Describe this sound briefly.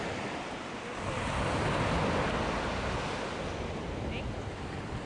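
Small waves breaking on a sandy beach.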